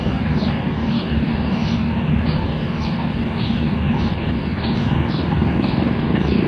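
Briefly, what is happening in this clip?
Outdoor riverbank ambience: a steady low drone.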